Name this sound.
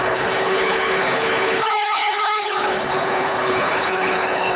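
truck horn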